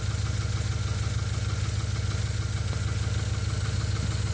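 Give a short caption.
Truck engine idling steadily, heard close up at the open hood by the accessory belt and power steering pump.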